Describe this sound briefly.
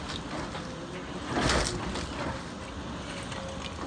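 Komatsu excavator's bucket smashing through a wood-frame house: wooden framing and debris cracking, splintering and crashing down.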